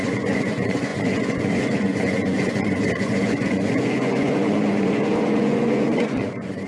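An engine running loudly and steadily, dropping off about six seconds in and ending a moment later.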